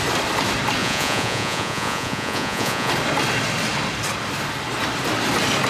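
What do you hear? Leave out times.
Double-stack container cars of a CSX intermodal freight train rolling past: a steady rumble and rattle of steel wheels on rail, with repeated clicks as the wheels cross rail joints.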